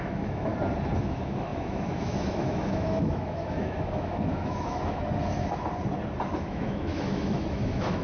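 Stockholm Metro C6 car heard from inside while running on the rails: a steady wheel-and-track rumble with a few sharp clicks over rail joints. A faint wheel squeal rises about midway.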